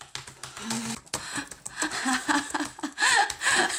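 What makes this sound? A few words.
keyboard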